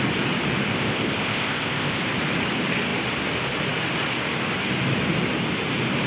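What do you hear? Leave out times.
Heavy rain falling steadily, a dense even hiss with no breaks or single drops standing out.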